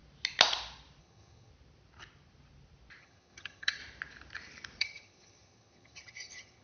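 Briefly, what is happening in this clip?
Hands handling and opening small plastic cosmetic cases, with a series of sharp plastic clicks and taps, a few much louder than the rest.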